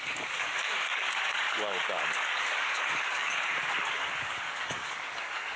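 Audience applauding: the clapping builds within the first second, holds steady, then slowly tapers off toward the end.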